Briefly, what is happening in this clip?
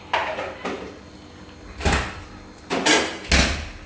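A series of sudden kitchen knocks and clunks, about six in all, like things being set down or shut.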